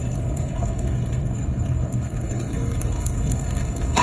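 Steady sizzling of food frying in a pan.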